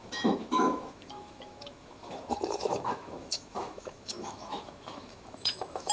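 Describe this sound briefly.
Metal spoon and chopsticks clinking and scraping against a ceramic noodle bowl: a string of sharp, irregular clinks, some of them ringing.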